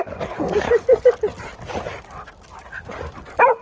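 Pet dogs making short, high, excited calls as they greet their owner: a loud call at the start, a quick run of shorter ones about a second in, and two more loud ones near the end.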